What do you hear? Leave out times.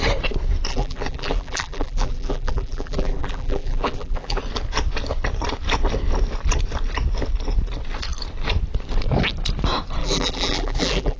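Close-miked eating: biting and chewing with crunching and wet mouth clicks, with louder stretches of chewing several times through.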